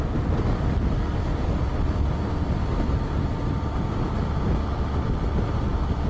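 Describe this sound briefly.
BMW GS Adventure motorcycle cruising at highway speed: a steady rush of wind over the microphone mixed with engine and road noise.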